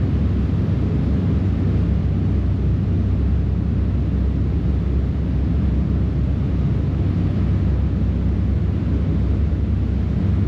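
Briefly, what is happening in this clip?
Harbour ferry under way: its engines give a steady deep drone over the rushing of the churning wake, with wind noise on the microphone.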